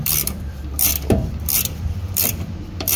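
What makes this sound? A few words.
ratchet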